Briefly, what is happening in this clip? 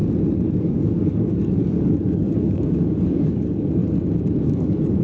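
Cabin noise of a Boeing 737 climbing after takeoff: a steady low rumble of its jet engines and rushing air, heard from inside the cabin.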